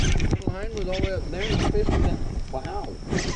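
A person's voice making drawn-out, wordless sounds that rise and fall in pitch.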